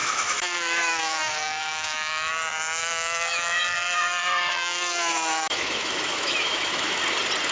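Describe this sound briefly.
Miniature ride-on live-steam locomotives running, the exhaust beating in quick regular pulses.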